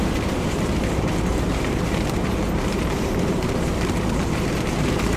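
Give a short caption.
Steady, loud noise inside the cab of an MAN TGX semi-trailer truck driving in heavy rain: tyres on the wet road, rain on the windscreen and the diesel engine's deep rumble, with the windscreen wipers sweeping.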